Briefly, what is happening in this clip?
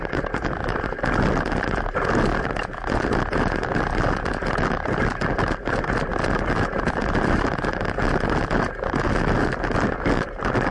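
Steady rushing wind and road noise picked up by an action camera's microphone while riding, fluttering quickly but never breaking off.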